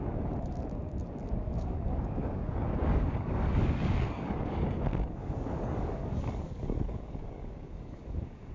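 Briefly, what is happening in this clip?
Wind rushing over an action camera's microphone in paraglider flight.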